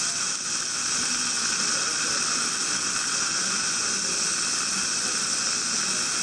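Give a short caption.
Steady, unbroken hiss of dental operatory equipment, such as high-volume suction or air spray, running during laser gum surgery.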